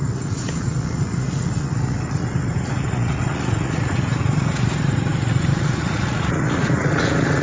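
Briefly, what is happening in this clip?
Steady low hum of a running engine.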